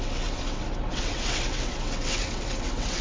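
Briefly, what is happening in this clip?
Soft rustling of a plastic wrapper and hands handling sliced cheese as it is laid on the chaffles, over a steady low hum.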